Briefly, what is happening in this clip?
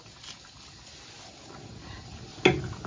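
Irregular clicks, knocks and scrapes of a spoon against clay pots as thick chipotle sauce is added to shrimp in a clay cazuela and stirred in.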